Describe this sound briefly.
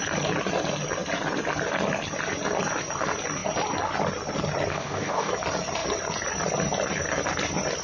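Liquid simmering in a pan of fish, onions and green chillies.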